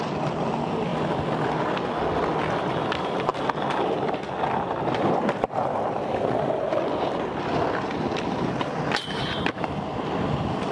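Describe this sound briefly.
Skateboard wheels rolling over concrete in a steady rumble, broken by several sharp clacks of the board hitting the ground.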